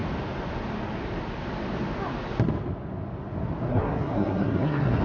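Aerial firework shells bursting: one sharp bang about two seconds in and a lighter thump about a second later, over a steady noisy rumble from the ongoing display.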